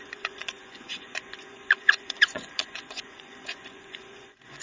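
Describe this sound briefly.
Knife and fork scraping, squeaking and clinking on a plate while cutting French toast.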